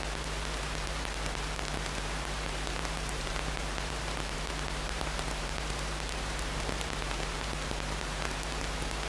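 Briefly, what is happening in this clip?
Steady electrical static hiss with a low mains hum and a scatter of crackling clicks: the noise floor of an analogue camera recording, with no bird calls heard above it.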